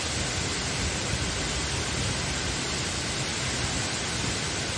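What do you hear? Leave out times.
The Sendang Gila waterfall rushing steadily: an even, unbroken noise of falling water.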